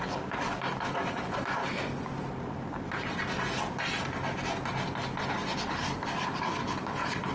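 Chalk writing on a chalkboard: quick scratching and tapping strokes, with a short pause about two seconds in.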